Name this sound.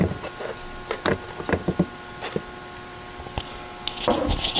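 clicks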